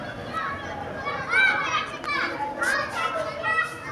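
Distant children calling out and chattering in short, high-pitched bursts: children playing during a school break.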